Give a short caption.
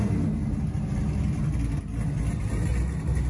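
Pickup truck engine revving hard while doing donuts with the rear tires spinning: one long rising rev.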